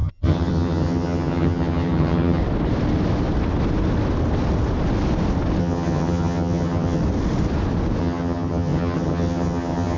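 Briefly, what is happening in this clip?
Vehicle driving at speed.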